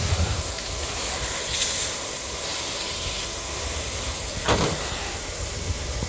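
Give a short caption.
Aerosol can of white lithium grease hissing as it is sprayed onto a tire-plug insertion tool.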